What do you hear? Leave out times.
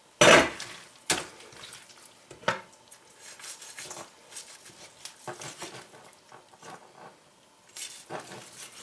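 French billhook chopping and cutting through a partly thawed whole chicken on a plastic cutting board: irregular sharp knocks of the blade striking the board.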